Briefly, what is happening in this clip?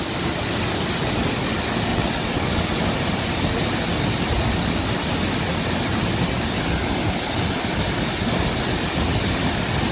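Steady rushing of a tall waterfall plunging into a pool.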